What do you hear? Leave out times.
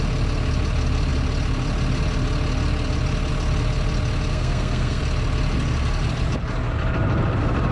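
Tow truck's engine running steadily with a low rumble.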